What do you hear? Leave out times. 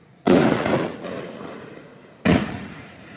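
Consumer 9-shot, 3-inch fireworks cake (Raccoon Fireworks American Anthem, 500 g) firing shells.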